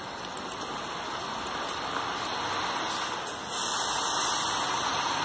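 Diesel intercity coach running as it pulls away and drives past, a steady engine rumble with a hiss that gets louder about three and a half seconds in.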